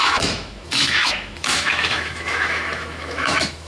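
Fingerboard trick on a tabletop ledge: a series of sharp clacks as the small board pops, flips and lands, with a faint scraping grind along the ledge in the middle and two more clacks near the end.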